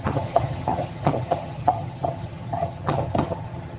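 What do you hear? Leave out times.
Wooden spatula stirring chopped tomatoes and onions in a nonstick frying pan, with irregular knocks and scrapes against the pan, over a steady low hum.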